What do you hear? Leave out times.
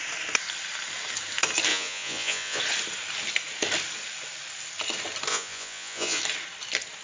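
Crab pieces frying in onion-tomato masala in a metal kadai, sizzling steadily while a steel spoon stirs them and clicks and scrapes against the pan many times.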